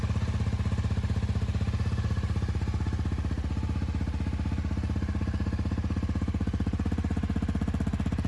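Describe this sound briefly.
Honda CRF250 Rally's 249 cc single-cylinder engine idling steadily through an aftermarket Yoshimura slip-on muffler, with a fast, even exhaust beat.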